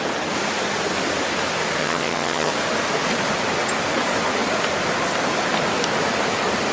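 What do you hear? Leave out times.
A stream rushing steadily, a continuous even wash of flowing water.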